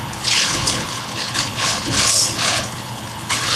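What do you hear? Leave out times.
Wooden spatula stirring popcorn kernels in a nonstick pot of hot butter and oil: irregular scraping strokes over a light sizzle.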